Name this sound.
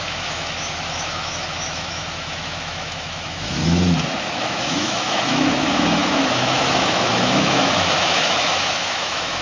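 4x4 engine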